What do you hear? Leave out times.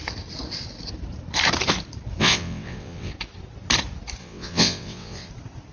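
A homemade paper disc being stabbed and torn with a pen: scattered sharp crackles and short rustles of paper.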